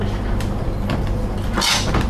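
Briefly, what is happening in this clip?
A ladle knocking and scraping in a stainless steel frying pan as thickened sauce is stirred: a few short sharp clacks.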